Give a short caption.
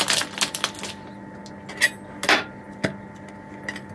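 Kitchen knife cutting thin salami slices in half on a plastic cutting board: irregular clicks and taps of the blade against the board, with light rubbing and handling sounds.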